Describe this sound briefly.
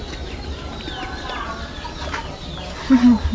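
Bird calls: short chirps and clucks.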